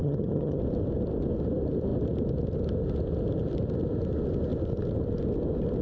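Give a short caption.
Steady rush of wind and wet-road noise from a 125cc Honda motorcycle cruising at speed in heavy rain, with its engine running underneath.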